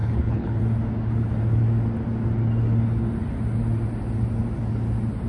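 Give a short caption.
Electric train sound at a station platform: a steady low hum with a few constant tones that swell and ease, as a Meitetsu 2200 series train pulls away.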